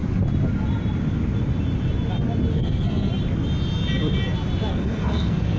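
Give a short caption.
Steady rumble of road traffic with indistinct voices of people talking.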